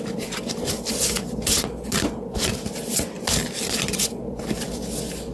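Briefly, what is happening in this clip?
A Crow Tarot deck being shuffled in the hands: an irregular run of card clicks and snaps, a few louder than the rest.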